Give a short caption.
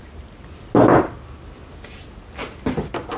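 Steel parts of a lathe quick-change tool post clinking and knocking together as they are fitted by hand, with light scrapes of metal sliding on metal.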